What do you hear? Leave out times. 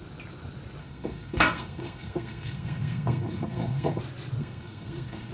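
Shallots, garlic and ginger sizzling in oil in an iron kadai, stirred with a wooden spatula in many small scrapes and taps.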